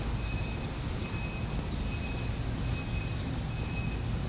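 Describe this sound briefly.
Steady low rumble of motion and wind noise on a moving camera's microphone.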